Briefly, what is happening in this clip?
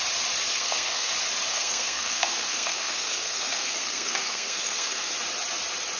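Ground onion and spice paste going into hot oil in a steel kadhai and frying with a steady sizzle, a spoon scraping it from a steel bowl.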